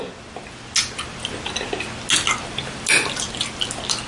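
Wet, close-miked eating sounds of a sauce-covered seafood boil: sticky squelches and lip smacks as the food is pulled apart and eaten. Three sharper clicks come about one, two and a quarter, and three seconds in.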